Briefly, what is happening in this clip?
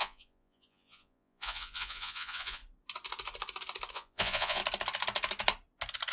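Typing on an AJAZZ AK33 75% mechanical keyboard with black linear switches.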